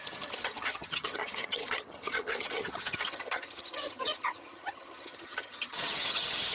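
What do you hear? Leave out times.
Clicks and clatter of small parts and cables being handled.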